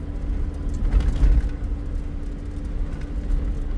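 Inside the cab of a Toyota moving slowly along a dirt road, likely in second gear: the engine runs with a steady hum over a low, uneven rumble from the rough road.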